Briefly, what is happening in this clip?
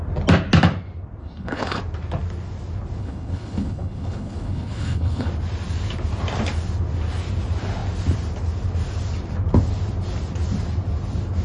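Flat floor mop with a disposable cleaning sheet sliding over a wood-look laminate floor in steady rubbing strokes.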